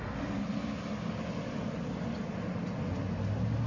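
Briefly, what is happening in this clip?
Highway traffic: heavy trucks and cars passing with engine drone and tyre noise.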